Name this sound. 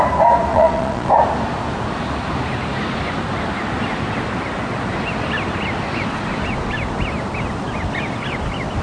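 duck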